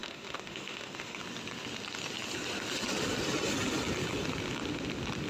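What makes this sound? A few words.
ocean surf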